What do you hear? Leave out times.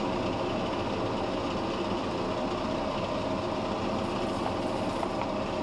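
Drill press motor running steadily with a brad point bit spinning.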